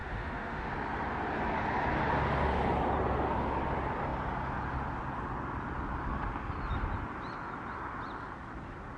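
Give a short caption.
Outdoor ambience: a steady low rumble like distant road traffic, with faint small-bird chirps. The background changes abruptly several times where the footage is cut.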